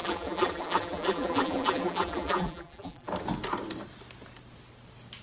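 Janome sewing machine stitching a long basting stitch, its needle clacking about five or six times a second, then stopping about two and a half seconds in. A few light knocks follow as the fabric is handled.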